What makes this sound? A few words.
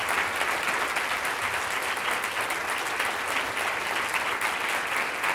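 audience applause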